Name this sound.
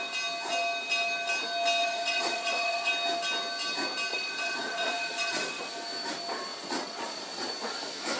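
steam locomotive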